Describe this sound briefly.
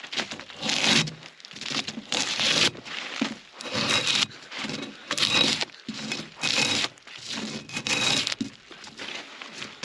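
Drawknife peeling bark off a large log by hand.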